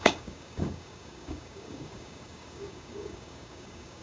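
A sharp click just after the start and a soft thud just under a second in, light impacts of small objects landing. After that only faint room sound.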